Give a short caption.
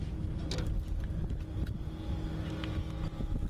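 Boat motor running steadily with an even, low hum.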